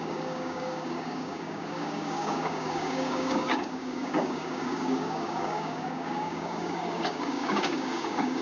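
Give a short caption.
Sunward SWE210 hydraulic excavator's diesel engine running steadily under load as it digs and swings a full bucket of soil.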